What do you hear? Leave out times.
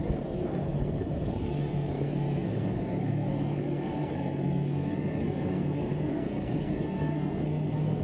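Sportfishing boat running at speed: a steady low engine drone under the rush of wake and spray, with wind buffeting the microphone.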